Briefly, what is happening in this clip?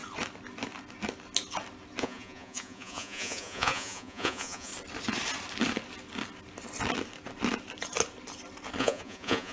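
Close-up chewing of crushed coloured ice crystals.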